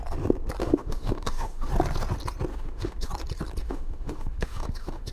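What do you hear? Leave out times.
Close-miked crunching and chewing of freezer frost ice, a dense run of crisp crunches, with a metal spoon scooping into the frost.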